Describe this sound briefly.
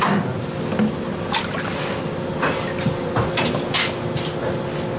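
Wet kitchen handling sounds from working raw salmon: irregular squelches and short sharp knocks.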